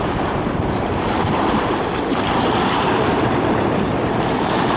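Steady rush of a fast-flowing river, with wind buffeting the microphone.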